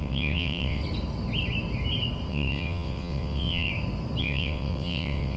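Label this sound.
chirping animals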